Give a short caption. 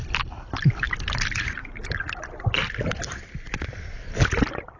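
Water gurgling and sloshing around a freediver's underwater camera in a river.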